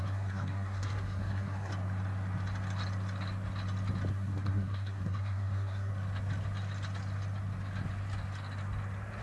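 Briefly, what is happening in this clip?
Fiat 110-90 tractor's turbocharged six-cylinder diesel engine running steadily under load as it pulls a Krone Turbo 4000 loader wagon, with rattling and clatter from the wagon's pickup gathering grass.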